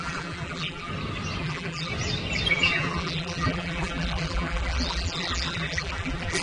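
Birds chirping: many short, quick chirps at several pitches, one louder burst a little past the middle, over a faint, steady low rumble.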